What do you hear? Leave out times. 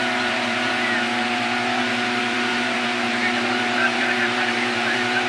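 A small engine running at a constant speed, a steady even drone.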